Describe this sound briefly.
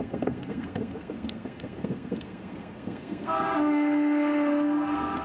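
Electric train's running rumble with wheel clicks over rail joints.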